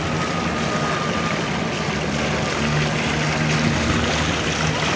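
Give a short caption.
Outdoor street ambience: a steady rushing noise.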